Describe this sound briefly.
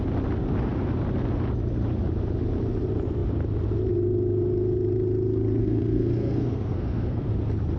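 Kawasaki Ninja ZX-9R inline-four sport bike running under way, its engine note rising and falling several times with the throttle, over a continuous rush of wind and tyre noise on wet road.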